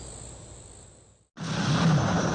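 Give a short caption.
Outdoor nature ambience.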